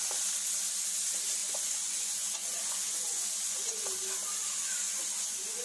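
Raw chicken pieces sizzling steadily as they fry in butter in a steel pot, with a spatula clicking against the pot a few times as they are turned.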